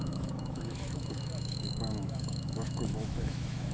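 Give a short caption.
Small boat motor running steadily with a low drone as the inflatable boat moves along slowly.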